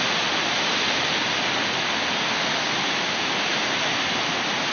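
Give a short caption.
Steady rush of ocean surf, an even unbroken wash of sound.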